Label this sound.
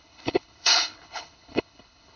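snap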